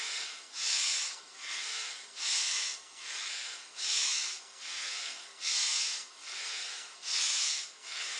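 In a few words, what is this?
breathing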